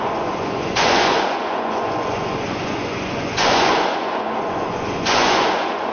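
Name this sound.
rifle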